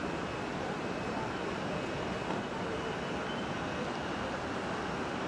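Jet engines of a Boeing 737 landing, heard from a distance as a steady rushing noise with a faint high whine.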